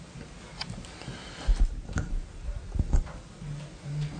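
Scattered clicks, knocks and shuffling from people moving into place around a podium, with heavier thumps about two and three seconds in.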